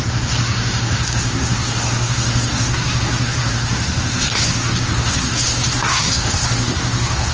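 Dry leaf litter crackling and rustling as a long-tailed macaque moves and walks across it, starting about four seconds in, over a steady low motor drone.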